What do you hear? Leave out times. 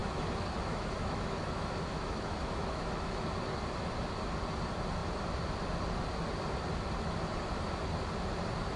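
Steady flight-deck noise of a Boeing 737-800 in flight: airflow, air conditioning and engine noise blended into one even roar.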